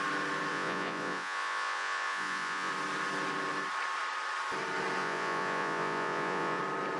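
Twin 200 hp Evinrude E-TEC two-stroke outboards running steadily at high speed, over a rush of wind and water.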